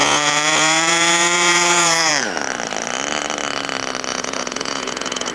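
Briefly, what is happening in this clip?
Small RC model airplane engine buzzing in flight.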